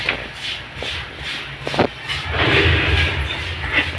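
A dog shuffling about on concrete on its chain leash, with one sharp knock about two seconds in and a low rustling toward the end.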